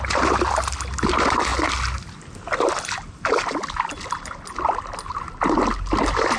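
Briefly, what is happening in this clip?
Shallow lake water splashing and sloshing at the shoreline in irregular bursts, with a low rumble that comes and goes.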